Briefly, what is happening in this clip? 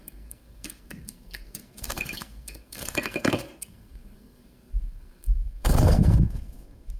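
European goldfinch bathing in a shallow metal dish of water: short bursts of splashing and wing-fluttering in the water.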